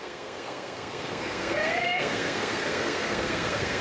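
Water flowing over rock in a shallow stream below a waterfall: a steady rushing noise that grows louder a little before halfway through. A brief high pitched sound comes near the middle.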